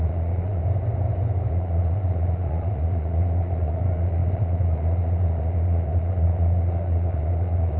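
Demolition derby truck's engine idling steadily, a low even rumble heard from inside the stripped cab.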